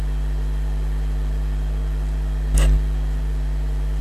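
Steady low hum throughout, with a single short knock nearly three seconds in: a wooden spoon striking the steel cooking pot as the liquid is stirred.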